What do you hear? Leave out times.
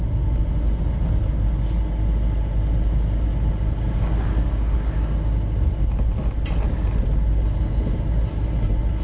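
Car driving slowly along a street, heard from inside the cabin: a steady low engine and road rumble.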